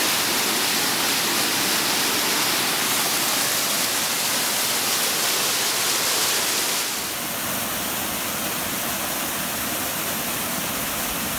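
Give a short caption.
Mountain stream waterfall rushing steadily.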